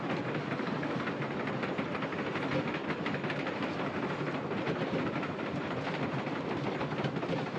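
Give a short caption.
Wooden roller coaster train of the 1920 Scenic Railway running along its track: a loud, continuous rumble and clatter of the cars over the wooden structure, mixed with wind rushing past.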